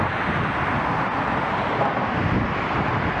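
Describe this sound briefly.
A steady engine drone mixed with wind and outdoor noise. It jumps abruptly louder or quieter several times as the sound is cut between takes.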